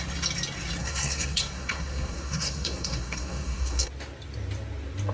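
Hot cooking oil in a steel wok crackling and popping around a single small piece of food, which is a test of whether the oil is hot enough for frying. The crackling stops about three and a half seconds in, leaving a low steady hum.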